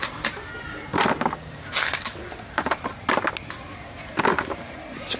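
A heavy knife cutting a bottle gourd into chunks by hand: a series of short, crisp, irregular cuts as the blade goes through the firm flesh and pieces drop onto a woven bamboo tray.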